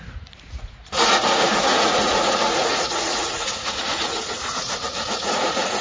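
Hot water from a pistol-grip garden hose nozzle spraying into a soapy metal roasting pan, starting suddenly about a second in and running on as a steady hiss while the pan foams up.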